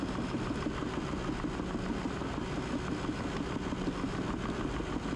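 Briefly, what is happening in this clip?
Cat D3 bulldozer's diesel engine running steadily as the dozer works forward, heard from the operator's seat.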